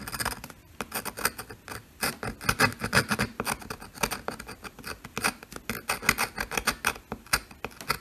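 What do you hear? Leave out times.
Engraving pen's metal tip scratching letters into an aluminum seed-phrase plate in many quick, irregular short strokes.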